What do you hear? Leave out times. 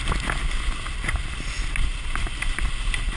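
Wooden dog sled running over a packed-snow trail: a steady hiss of the runners sliding on snow.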